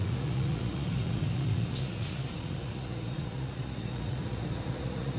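Steady low rumbling background noise with a faint constant hum.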